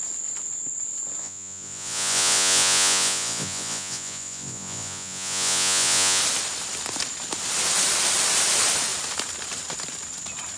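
Branches of a large Chinese bayberry tree shaken hard in three bouts, leaves rustling loudly each time as the fruit is shaken down. A steady high-pitched insect drone runs underneath.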